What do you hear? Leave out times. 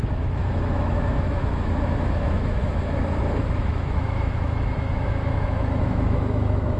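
Bajaj Dominar 400's single-cylinder engine running under way, with wind and road noise. Its note shifts a few times as the revs change.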